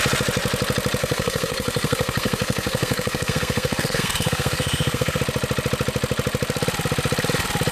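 Gilera Fuoco 500 three-wheeled scooter's single-cylinder four-stroke engine idling just after starting, heard at its aftermarket Akrapovič twin-outlet silencer as an even beat of exhaust pulses, about twelve a second. The beat eases briefly about three and a half seconds in, then steadies again.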